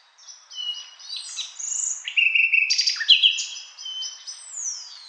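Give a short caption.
Songbirds chirping and singing: scattered groups of short chirps and quick whistled glides.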